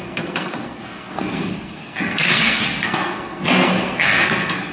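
Basketballs thudding on a gym floor during a shootaround, a few separate hits at uneven intervals.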